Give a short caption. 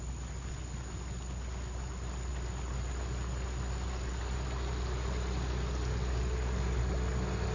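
Small dinghy's outboard motor running at low speed, drawing nearer and growing steadily louder, over a constant high-pitched insect drone.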